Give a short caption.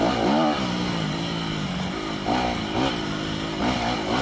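Honda CRF250R's single-cylinder four-stroke engine, heard close-up from an onboard camera, revving up and falling back again and again as the dirt bike is ridden hard.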